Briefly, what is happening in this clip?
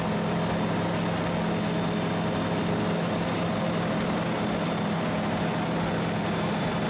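Propeller aircraft engine droning steadily.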